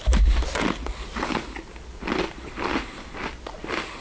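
A crisp fortune cookie being bitten and chewed, with a low thump about a quarter-second in, then a run of irregular crunches.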